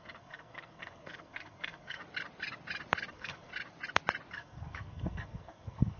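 Chukar partridge calling, a fast, even run of short 'chuk' notes at about four a second that thins out near the end. A few sharp clicks come about two and a half and three and a half seconds in, and there are low thumps near the end.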